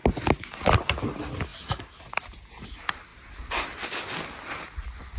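Handling noise from a hand-held camera while walking on a dirt trail: a few sharp knocks about half a second to a second and a quarter in, then scattered clicks, scuffing and rustling.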